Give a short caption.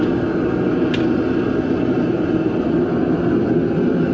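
Propane burner under a large boil pot running steadily.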